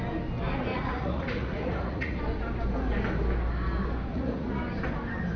In the restaurant, Binaural recordings, Zoom H4n+ Soundman OKM II